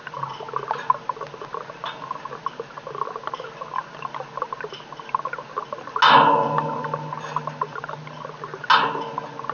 Grybeliai, Lithuania, metallic bridge constructions
frozen pond and metallic bridge construction on it